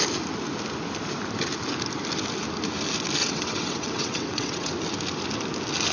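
Twigs burning in a small folding wood-burning camp stove under a pan of water, giving scattered crackles and pops over a steady rushing noise.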